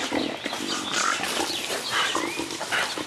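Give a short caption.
American Bully dogs moving about, with a steady scatter of short knocks and scuffs from paws and footsteps on a wooden deck.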